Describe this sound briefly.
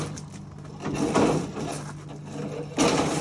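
John Deere 60-inch mower deck dragged out over gravel, with stones crunching and scraping in three loud pulls.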